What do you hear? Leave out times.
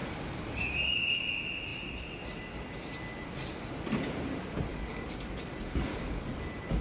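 Airport luggage trolleys rolling and rattling over pavement against a steady hum of curbside traffic, with a few knocks from the trolleys.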